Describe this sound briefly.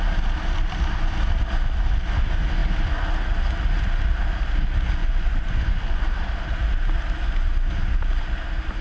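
Wind rushing over a pole-mounted GoPro Hero 3's microphone during a descent on a ski run, a steady low rumble mixed with the hiss of sliding over packed snow.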